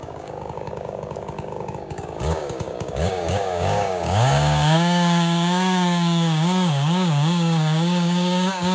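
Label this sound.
chainsaw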